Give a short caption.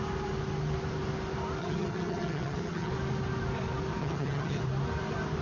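A steady mechanical hum with one constant mid-pitched tone over a low rumble, with faint, indistinct voices in the background.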